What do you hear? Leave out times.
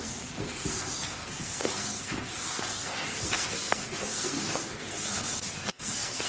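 Chalk blackboard being wiped with a handheld eraser in repeated sweeping strokes.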